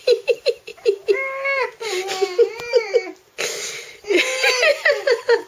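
A small pet whining in runs of short, high cries, with longer wavering, rising-and-falling calls about one and a half and two and a half seconds in and again near the end.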